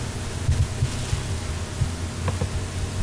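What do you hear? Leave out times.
A steady low hum with irregular soft thumps.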